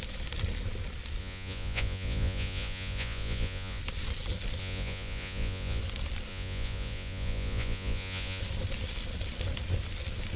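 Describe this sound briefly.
Wood fire burning in a fireplace: a steady hiss with scattered sharp crackles and pops from the burning logs, over a low rumble.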